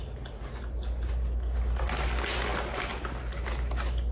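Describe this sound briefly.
A person chewing a mouthful of kettle corn popcorn.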